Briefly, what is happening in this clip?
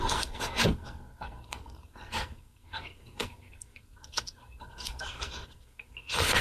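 Paper rustling as a paperback manga volume is handled and its pages are opened, in several short bursts.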